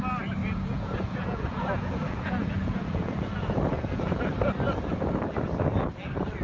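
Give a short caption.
Vehicle horns tooting over running engine noise, with people's voices calling out, heard from atop a moving art car.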